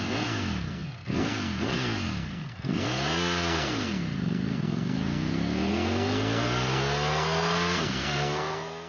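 Motorcycle engine revving: several quick blips of the throttle, then one long rising run of revs, with a brief drop in pitch near the end like a gear change, fading out at the close.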